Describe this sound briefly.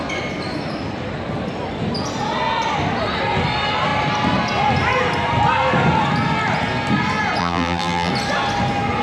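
Basketball game in a gym: the ball dribbling on the hardwood floor, shoes squeaking, and spectators' voices.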